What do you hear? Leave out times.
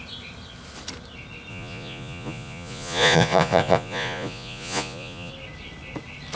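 Birds chirping in quick repeated notes.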